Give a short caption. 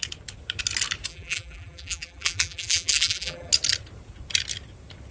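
Close-up handling of a die-cast toy car: irregular sharp clicks and taps as the metal-and-plastic model is turned in the fingers, between short rustles.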